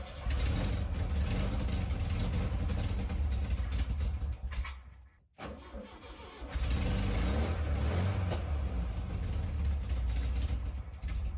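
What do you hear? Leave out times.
1971 VW Beetle 1300's air-cooled flat-four being started after sitting for a couple of weeks.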